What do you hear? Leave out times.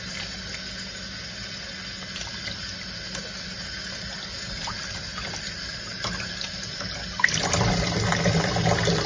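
Water running and splashing in a stainless steel kitchen sink while a puppy is washed, the flow coming and going.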